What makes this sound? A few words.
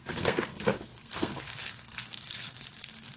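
plastic bag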